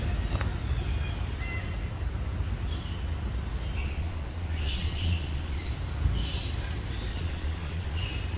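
Short high bird chirps scattered over a steady low rumble, the chirps clustering around the middle.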